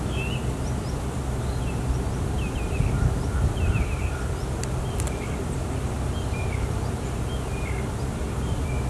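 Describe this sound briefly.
Outdoor ambience.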